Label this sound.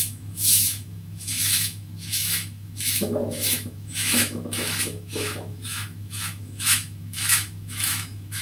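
safety razor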